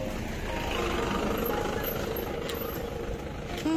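A motor vehicle passing along the road: its engine and tyre noise swells about a second in, then fades toward the end.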